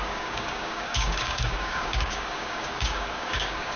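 Typing on a computer keyboard: a run of irregularly spaced keystrokes.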